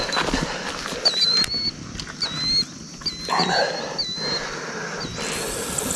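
A bird chirping again and again in short high notes, over outdoor background noise. A brief hiss comes in near the end.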